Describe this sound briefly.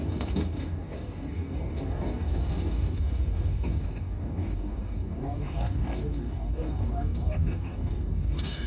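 1926 electric tramcar running on its rails, heard from the open front platform.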